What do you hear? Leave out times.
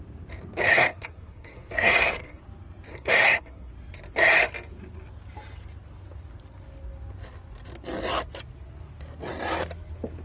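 Saw file rasping across the teeth of a hand saw, sharpening them.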